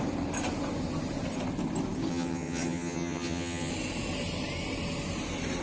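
Heavy diesel engine of a JCB excavator running steadily, with a couple of sharp knocks, the loudest just after the start and another about two and a half seconds in.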